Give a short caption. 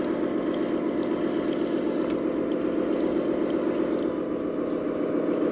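Radio-controlled Iveco 8x8 dump truck model driving, its onboard sound unit playing a steady truck-engine drone.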